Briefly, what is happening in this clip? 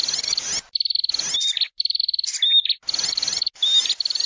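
Prenjak (prinia) lure call: rapid, high-pitched chirping and chattering, repeated over and over and broken by brief abrupt gaps.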